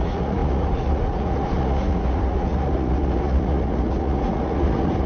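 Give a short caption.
Running noise of an unrenewed Tokyo Metro 02 series train with Toshiba IGBT-VVVF traction equipment, heard from inside the car. A steady rumble of wheels and motors runs with a steady high tone throughout.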